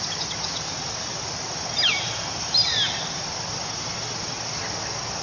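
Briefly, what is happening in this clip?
Lakeside summer ambience: a steady high-pitched drone of insects, with short downward-sliding bird calls breaking in now and then.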